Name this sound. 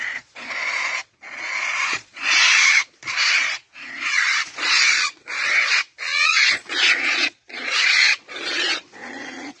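wild carnivore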